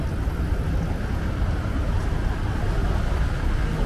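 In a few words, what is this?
truck engine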